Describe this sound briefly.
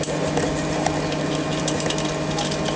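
Small metal clicks and scrapes of a nut being fitted by hand onto a round-head bolt through a golf cart's side sill plate, over a steady hum.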